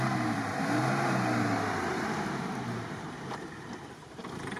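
Off-road SUV's engine revving up and easing off twice as it drives through the grass, over a broad rushing noise, then dropping back to a quieter, steady run.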